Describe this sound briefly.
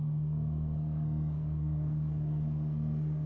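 Small boat's outboard motor running steadily underway.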